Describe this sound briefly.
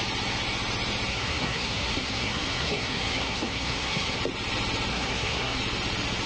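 Band sawmill running steadily, its band saw blade cutting through a wadang log over a constant machine hum.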